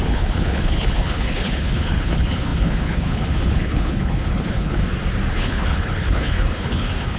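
Road traffic on a wet road: a steady low rumble of engines and tyre hiss, with a brief high-pitched squeal about four and a half seconds in.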